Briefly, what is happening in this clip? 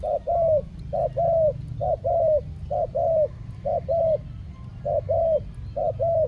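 Spotted doves cooing over and over in long runs of short coos.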